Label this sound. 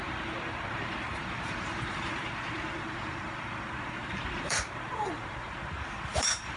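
golf club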